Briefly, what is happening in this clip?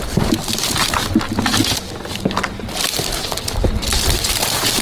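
Footsteps pushing through dry weeds and tall grass, with dry stalks crunching and snapping underfoot in an irregular run of crackles.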